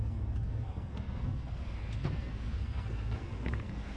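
Steady low rumble of a sportfishing yacht's engines under way or holding position offshore, with wind buffeting the microphone and a few faint clicks.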